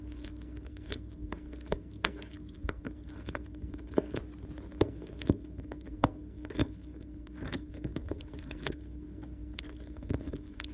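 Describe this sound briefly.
Hands squeezing, pulling and tearing stiff slime and clay, making sticky crackling and popping clicks scattered throughout, with two louder pops a little before the midpoint. A faint steady hum runs underneath.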